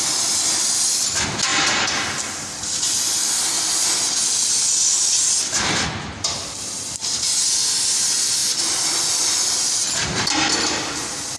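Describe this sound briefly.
CNC metal laser cutter cutting stainless steel sheet: a loud, steady hiss of the assist gas jet at the cutting head.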